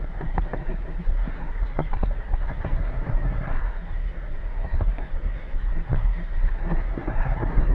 River flow sound throught underwater microphones
Anykščių rajono savivaldybė, Utenos apskritis, Lietuva